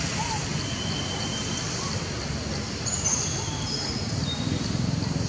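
Forest ambience: insects buzzing steadily with a few brief bird chirps, over a low rumble.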